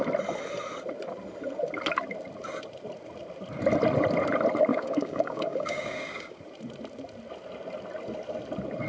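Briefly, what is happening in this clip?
Scuba diver's regulator breathing recorded underwater.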